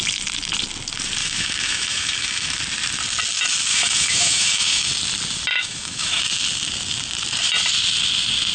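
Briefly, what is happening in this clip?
Bone-in ribeye searing in a cast-iron skillet over an open wood fire: steady sizzling with scattered crackles.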